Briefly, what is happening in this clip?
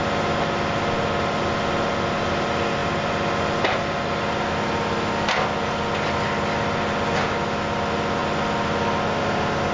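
Case IH Quadtrac 470's diesel engine running steadily at a standstill while the hitched mulch finisher's wings are folded hydraulically, with a few short metal clunks from the implement.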